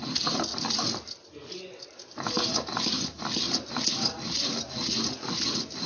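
Stone roller scraping back and forth on a flat sil grinding stone, crushing whole spices: a steady rhythm of rasping strokes about one every two-thirds of a second, with a short lull a little over half a second in.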